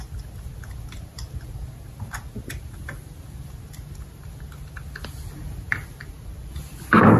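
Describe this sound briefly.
Small clicks and taps of a small outboard carburetor and a screwdriver being handled on a workbench during reassembly.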